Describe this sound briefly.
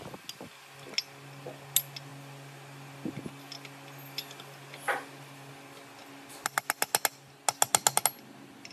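Workshop hand work on small metal parts.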